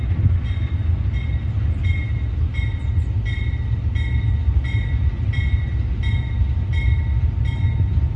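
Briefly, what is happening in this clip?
GE U20C diesel-electric locomotives approaching on a freight train, a steady low rumble.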